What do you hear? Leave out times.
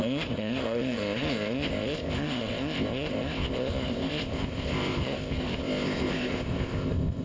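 Yamaha YZ125 two-stroke single-cylinder dirt bike engine revving hard under riding, its pitch rising and falling again and again with the throttle. Wind noise rushes over the helmet-mounted microphone.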